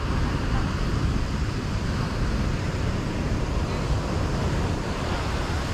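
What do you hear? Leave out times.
Ocean surf.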